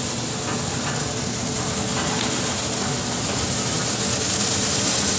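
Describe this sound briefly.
BOPP adhesive-tape coating and slitting-rewinding machinery running.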